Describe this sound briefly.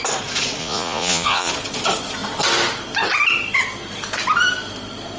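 Capuchin monkey giving short, high-pitched squeaks over and over, mixed with sharp clicks and knocks as it handles the vending machine and a plastic drink bottle. A steady low hum runs underneath.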